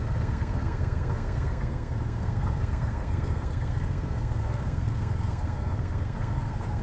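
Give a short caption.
Rail-mounted mower's small gas engine running steadily under load as it mows along the track.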